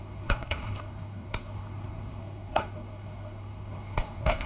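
Sparse, light clinks of a metal spoon against ceramic plates and a glass bowl during plating, about nine separate ticks over near silence, the sharpest about two and a half seconds in and at the very end.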